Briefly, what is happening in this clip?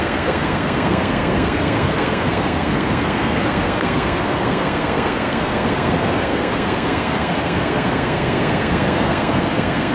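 Steady rushing of whitewater rapids on the Bhote Koshi river, an even noise with no break.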